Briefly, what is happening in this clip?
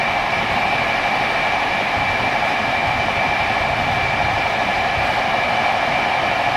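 PKP TLK passenger train running along the track: a steady rolling noise with a constant high whine held throughout.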